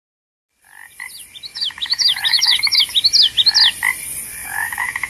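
Frogs calling: rapid pulsed trills and croaks with many short falling chirps layered over them. The calls fade in about a second in.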